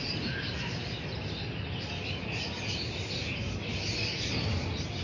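Many small birds chirping at once in a continuous, overlapping high-pitched chatter.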